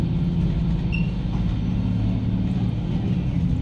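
Diesel railcar heard from inside the passenger cabin while running: a steady low engine drone with the noise of the running gear on the rails.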